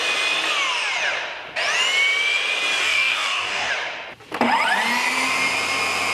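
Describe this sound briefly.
Electric power saws running.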